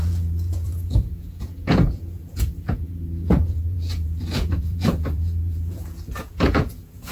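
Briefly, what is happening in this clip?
Scattered knocks, taps and scrapes of a lap siding board being handled against the wall and set onto metal siding gauge hooks, over a steady low hum.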